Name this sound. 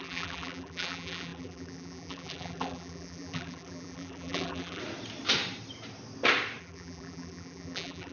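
tray rustling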